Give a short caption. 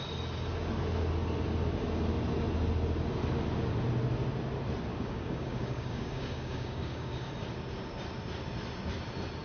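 A freight train of open engineers' wagons rolling past on jointed track.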